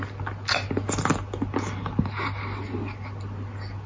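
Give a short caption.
Mouth noises from sucking a hard lollipop held in the mouth.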